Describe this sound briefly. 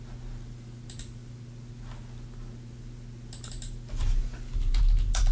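Scattered computer mouse clicks.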